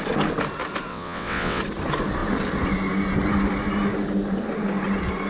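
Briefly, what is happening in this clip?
Electric mountain bike with a Bosch drive unit ridden along a dirt singletrack. The motor gives a steady hum over the rolling of the tyres, with a few sharp knocks and rattles as the bike goes over bumps.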